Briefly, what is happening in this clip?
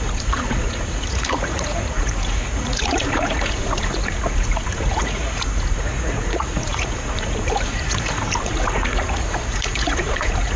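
Kayak paddle strokes on calm water.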